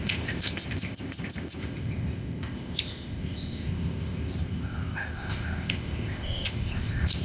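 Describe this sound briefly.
Velvet-fronted nuthatch calling.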